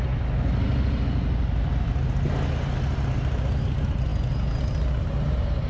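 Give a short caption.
Large touring motorcycle engine running at low speed through a tight cone course, a steady low rumble that holds even throughout.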